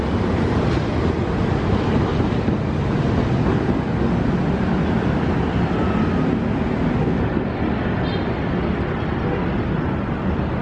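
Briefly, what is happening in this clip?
CC206 diesel-electric locomotive running as it moves through the station tracks, a steady rumble mixed with dense outdoor noise.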